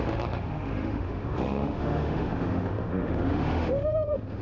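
Yamaha Raptor 700 quad's single-cylinder engine running at low revs with a steady low rumble as the quad starts to move off.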